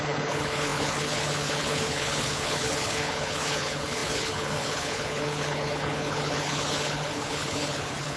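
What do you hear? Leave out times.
Loud, steady rushing noise of a blast furnace cast house during tapping, with molten iron spraying sparks from the tap hole.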